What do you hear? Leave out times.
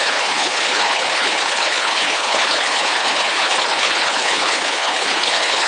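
Steady rain falling on a newly built porch roof, heard from beneath it, as an even patter with no letup.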